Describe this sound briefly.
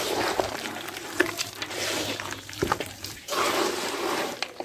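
Wet mud mixed with straw being kneaded and squeezed by hand in a metal basin.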